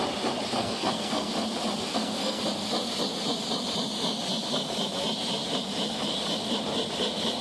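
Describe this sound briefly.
Southern Railway U class 2-6-0 steam locomotive No. 31806 pulling away under load: a steady rhythm of exhaust chuffs over the hiss of steam, with its coaches' wheels clattering over the rail joints and points as they roll past.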